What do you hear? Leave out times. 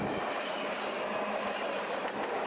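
Freight cars of a Union Pacific manifest train rolling past close by, a steady loud rush of steel wheels on rail with clickety-clack over the rail joints.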